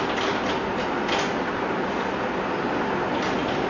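Steady room hiss during a pause in speech, with a few faint, brief scratchy sounds.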